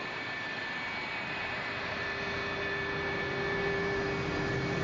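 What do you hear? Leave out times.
Jet engines of Lockheed F-104S Starfighters (General Electric J79 turbojets) running on the ground: a steady rush with a high whine on top.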